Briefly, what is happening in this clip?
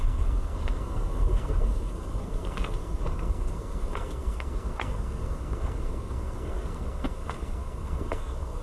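Wind buffeting a microphone outdoors with a steady low rumble, and scattered light clicks and rustles of slow footsteps underfoot.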